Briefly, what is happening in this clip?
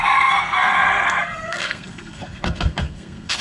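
Stone mortar and pestle grinding burnt shell into lime powder.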